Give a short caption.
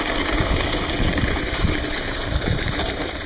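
Mountain bike rolling fast down a rough gravel trail: tyres crunching and the bike rattling and knocking over bumps, with rumbling noise throughout.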